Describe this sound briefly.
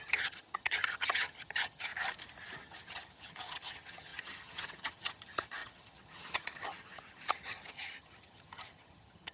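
A metal utensil scraping and clinking against a steel frying pan, prising loose a pizza base that has stuck and burnt on to the ungreased pan.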